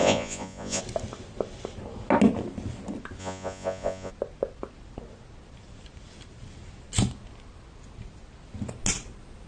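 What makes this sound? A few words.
lighter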